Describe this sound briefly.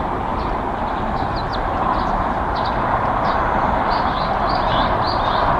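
Small birds chirping again and again over a steady rushing background hiss.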